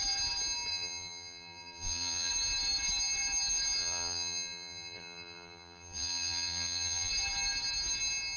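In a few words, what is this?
bell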